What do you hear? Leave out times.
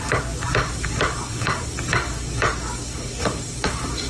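Chef's knife chopping garlic cloves on a cutting board.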